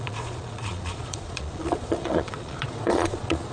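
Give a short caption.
Small screws being driven into a wheelchair joystick swing-away mount with a hand screwdriver: scattered light clicks and taps of the driver and screws against the mount.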